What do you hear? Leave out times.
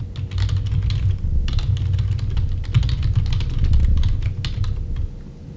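Fast typing on a computer keyboard.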